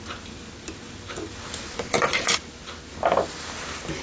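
Small fly-tying tools handled at the bench: scattered light clicks and taps, a quick cluster of sharper clicks about two seconds in, then a duller knock.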